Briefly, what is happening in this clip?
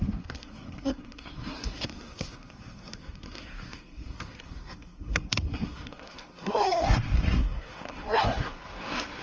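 Wingsuit fabric and zippers rustling and scraping close to the microphone, with scattered clicks, and gusts of wind buffeting the microphone.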